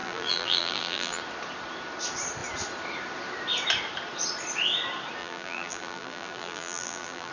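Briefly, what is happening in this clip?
Small songbirds giving scattered short chirps and thin whistles.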